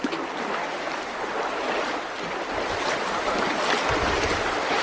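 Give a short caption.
Shallow stony mountain river rushing over rocks: a steady wash of water noise with many small splashes.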